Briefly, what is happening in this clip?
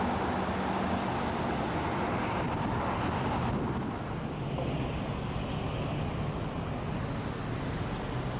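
New Flyer diesel-electric hybrid transit bus driving by in street traffic, its engine pitch rising as it pulls away, with a few short hisses of air.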